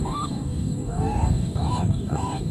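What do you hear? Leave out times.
Baby monkey squeaking.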